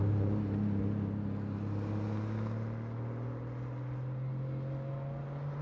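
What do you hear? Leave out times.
Tuned cars' engines and exhausts accelerating away.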